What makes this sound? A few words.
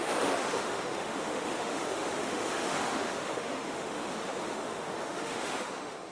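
rushing noise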